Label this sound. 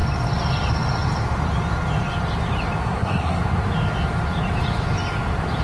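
bird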